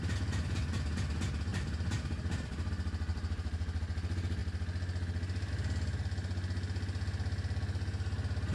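Yamaha Big Bear 400 ATV's single-cylinder four-stroke engine running at idle with the thumb throttle pushed now and then. When the throttle opens, the engine wants to fall on itself rather than pick up, a stumble that the owner takes for an air problem because it runs better on choke.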